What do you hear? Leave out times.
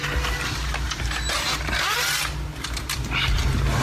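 Scattered light clicks, taps and rustles of a cordless screwdriver and its bit being handled.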